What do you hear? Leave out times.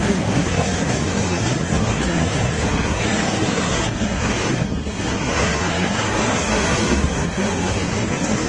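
Freight train passing close by.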